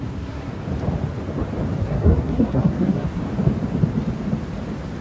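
Thunderstorm: steady rain with a deep rumble of thunder that fades in, swells about one and a half seconds in and eases off toward the end.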